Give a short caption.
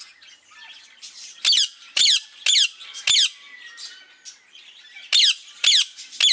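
Ring-necked parakeets giving loud, shrill screeches in quick runs of three to eight calls, with pauses between the runs.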